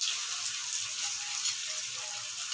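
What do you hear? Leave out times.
Masala-coated yam slices sizzling as they shallow-fry in oil in a pan. A steel spatula clicks against the pan now and then as the slices are turned.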